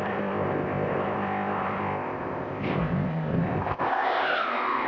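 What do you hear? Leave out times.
Drag racing engines running at full throttle, a loud steady rasping noise.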